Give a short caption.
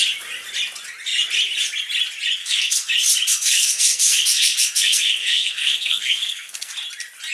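A flock of budgerigars chattering and warbling without a break, a dense mix of quick chirps and clicks.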